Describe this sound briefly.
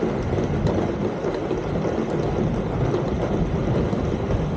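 Steady rain falling on a corrugated metal (tin) roof, a dense, even patter of drops on the sheet metal.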